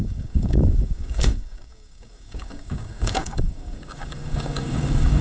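Gusting wind buffeting the camcorder's microphone, with a single sharp click about a second in. Small handling knocks follow as the camcorder is moved, and a low steady hum comes in near the end.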